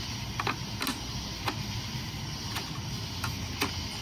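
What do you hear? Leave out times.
Scattered light clicks and knocks of small objects being handled, a dozen or so at irregular intervals, over a steady low rumble.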